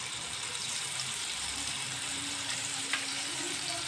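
Mutton chops deep-frying in hot oil in a kadai: a steady sizzle.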